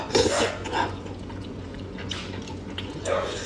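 Close-up wet chewing and slurping while eating saucy braised giant snail meat by hand. There are a few separate smacking, squelching mouth sounds.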